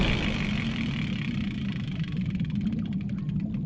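A steady low rumble, engine-like, under a hiss, slowly fading, with a faint fluttering in the second half.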